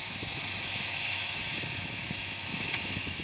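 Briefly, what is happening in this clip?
Engine of a tracked rice-field carrier running steadily as it crawls across the stubble, loaded with sacks of harvested rice.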